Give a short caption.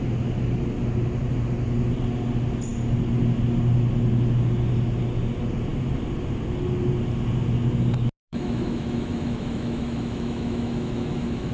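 Steady low mechanical hum of a running motor or vehicle.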